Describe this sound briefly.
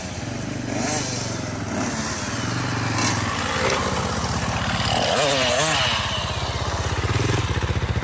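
Husqvarna TC 50 two-stroke kids' dirt bike engine running under way, its pitch rising and falling repeatedly with the throttle.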